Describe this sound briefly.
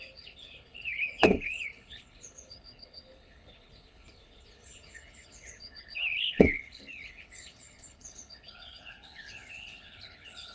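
Birds chirping and twittering steadily.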